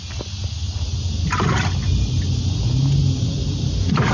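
Water splashing in a fish cooler as a caught bream is put in: two short splashes, about one and a half seconds in and again near the end, over a low steady rumble.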